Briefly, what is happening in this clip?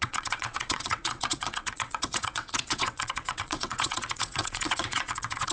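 Epomaker AK61 mechanical keyboard being typed on in a rapid, continuous stream of clicks from its clicky Gateron Optical Blue switches. The stabilizers are only lightly lubed, leaving a little rattle, mostly in the space bar.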